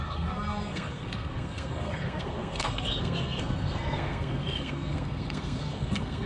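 Outdoor background with a steady low hum, scattered light clicks and a few short chirps, and a brief pitched call near the end.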